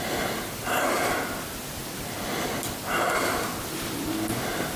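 Two soft, breathy exhalations or whispered sounds from a man lying at rest, one about a second in and one about three seconds in.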